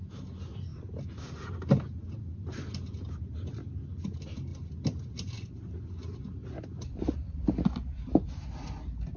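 Light metallic clicks and taps from nuts and washers being hand-turned off the terminal posts of a new 48-volt golf cart solenoid. There is one sharper click about one and a half seconds in and a few more near the end, over a low steady hum.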